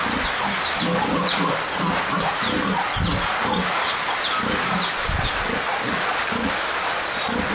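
Pigs grunting in their crates: many short, low grunts, two or three a second, with faint short high chirps above them.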